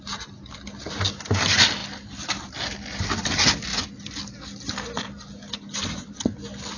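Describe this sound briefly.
Kittens' paws scrabbling and scratching on cardboard boxes, with crinkling of the cardboard as they scamper about.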